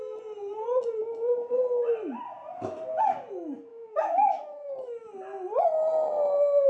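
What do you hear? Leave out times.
Australian kelpie howling: long wavering howls that glide up and down in pitch, over a recording of dog howling played through computer speakers, so two howls overlap at times.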